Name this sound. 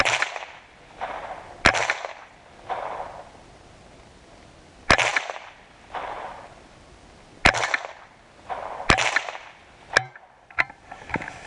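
gunshot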